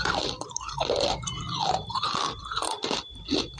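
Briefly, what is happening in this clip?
Close-miked crunching and chewing of hard food, with many sharp crunches one after another.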